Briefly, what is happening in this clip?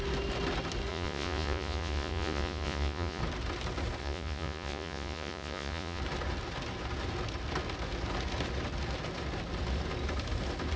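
Steady rain falling.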